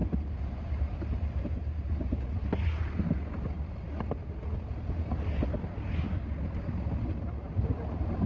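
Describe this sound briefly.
Running noise of a narrow-gauge train heard from its front end: a steady low rumble with frequent short clicks.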